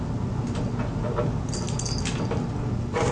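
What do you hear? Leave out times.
A cat pawing at the knob of a small wall cabinet, rattling the cabinet door against its frame.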